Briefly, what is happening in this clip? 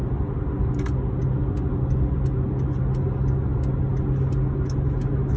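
Steady road and engine rumble heard inside the cabin of a moving car.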